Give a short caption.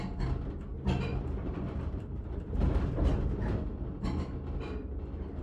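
A small tourist train running along its track, heard from on board.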